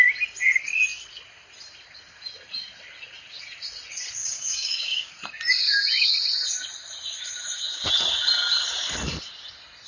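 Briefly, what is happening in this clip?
Nature-sound background of many birds chirping in short repeated calls, with high-pitched insect chirring.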